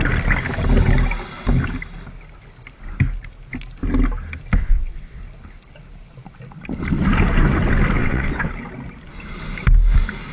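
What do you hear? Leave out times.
Scuba diver breathing through a regulator underwater.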